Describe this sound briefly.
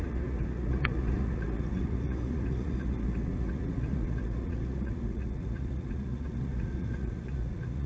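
Road noise inside a moving car's cabin: a steady low rumble of engine and tyres, with a few faint clicks scattered through it.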